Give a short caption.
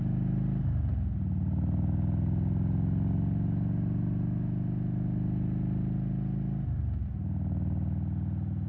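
2007 Harley-Davidson Road King Classic's 96-cubic-inch V-twin through Rush Big Louie mufflers: it runs steadily.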